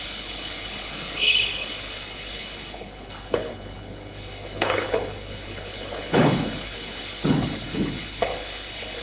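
Hollow knocks and clunks as white plastic bottles and machine parts are handled and set down on a filling machine's conveyor, half a dozen short strikes from about three and a half seconds in, over a steady hiss and hum. A brief high chirp sounds about one and a half seconds in.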